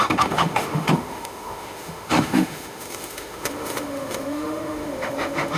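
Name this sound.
chicken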